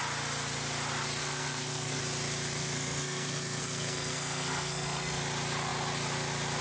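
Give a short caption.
A pressure washer's small engine running steadily, under the loud hiss of its high-pressure water jet spraying against wooden fence boards.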